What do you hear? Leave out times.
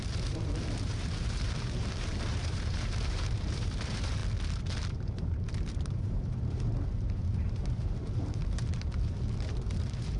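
Rain falling on a moving car's roof and windshield, heard from inside the cabin over a steady low road and engine rumble.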